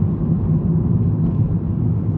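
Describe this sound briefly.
Steady rumble of a car's engine and tyres heard from inside the cabin while driving at speed.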